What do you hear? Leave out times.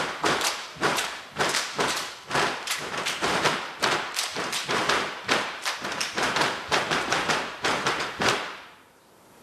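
Step team stepping in unison.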